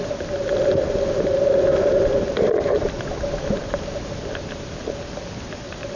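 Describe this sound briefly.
Muffled sound recorded underwater.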